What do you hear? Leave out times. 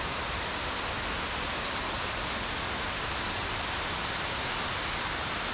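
Bâlea Waterfall: falling water making a steady, even rush with no change throughout.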